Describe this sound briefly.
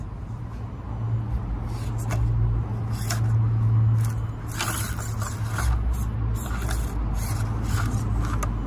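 Axial SCX24 micro crawler on its stock motor creeping over rocks.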